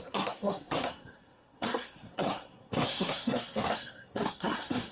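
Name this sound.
train wheels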